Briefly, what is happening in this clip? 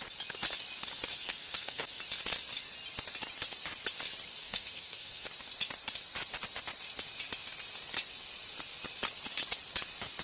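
MIG welder laying welds on sheet steel.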